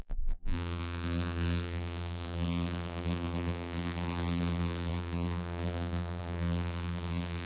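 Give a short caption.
Helicopter hovering low: a steady, loud rotor beat with a high turbine whine.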